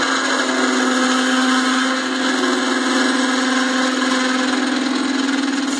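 Metal lathe drilling into a spinning workpiece with a drill fed from the tailstock chuck: a steady low-pitched drone of the cut with hiss over the machine's running noise, starting just after the start and stopping shortly before the end.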